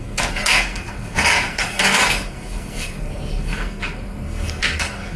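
Plastic shape blocks and a plastic shape-sorter cube knocking and clacking together in an irregular string of sharp clicks as a toddler handles them, trying to fit a piece into the cube.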